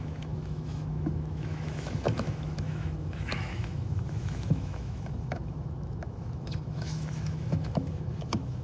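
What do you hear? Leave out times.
Scraper and knife blade cutting and prying old sealant from around an RV roof skylight: irregular sharp scrapes and clicks.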